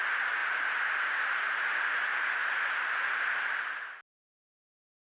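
Steady static hiss of the fighter jet's cockpit radio recording with no voices over it, fading slightly and cutting off just before four seconds in.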